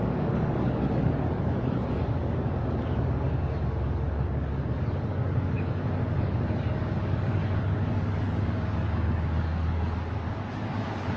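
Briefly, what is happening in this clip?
Diesel-electric freight locomotives running as the train crawls along at low speed, a steady engine drone.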